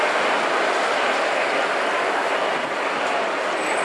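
Steady street noise at a busy city intersection: traffic passing, with no single sound standing out.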